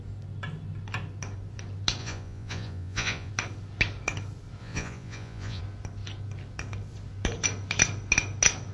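Plastic spoon scraping and tapping against a glass bowl as soaked urad dal is spooned into a stainless-steel mixer jar: a run of irregular light clicks and clinks, thicker near the end, over a steady low hum.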